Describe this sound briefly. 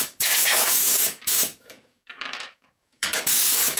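Cordless angle grinder grinding metal. Its motor pitch sags and recovers under load.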